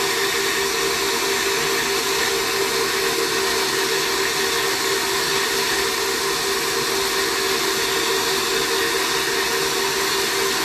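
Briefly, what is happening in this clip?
Flow bench running steadily, its motors pulling about 338 cfm of air through a ported LS1 cylinder head's intake port. A loud, even rush of air with a constant hum.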